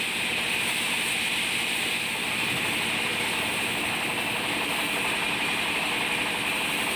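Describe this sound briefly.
Sawmill band saw running steadily while a balsa log is fed through it and sliced into planks, giving an even, unbroken machine noise with a hissing edge.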